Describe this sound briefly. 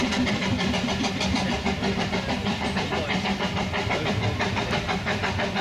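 Narrow-gauge steam locomotive working, its exhaust beating in a steady rapid rhythm.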